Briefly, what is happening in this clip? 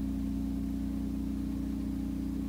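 Work truck engine running at a steady idle: an even, unchanging hum with a few low fixed tones.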